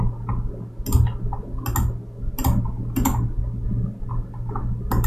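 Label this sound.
clicks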